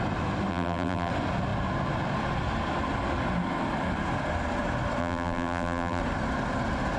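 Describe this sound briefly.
Diesel engines of old Ikarus buses running with a steady hum, mixed with street traffic.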